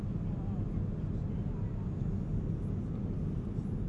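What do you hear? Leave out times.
Steady cabin noise of a Boeing 787 Dreamliner in flight: engine and airflow noise as a constant low rush that does not change.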